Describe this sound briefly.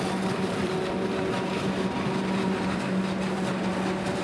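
John Deere 7350 self-propelled forage harvester running under load as it chops standing corn for silage, a steady mechanical drone with a constant hum.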